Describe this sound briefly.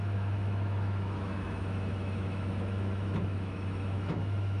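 Tow truck engine running with a low, steady drone at raised idle while the winch pulls a stuck pickup in on its cable.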